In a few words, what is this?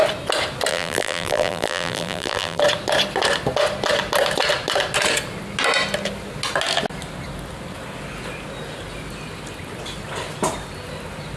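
knocking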